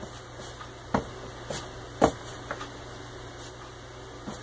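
Bread dough being folded and pressed by hand on a countertop: a few soft knocks, two louder ones about a second and two seconds in, over a steady low hum.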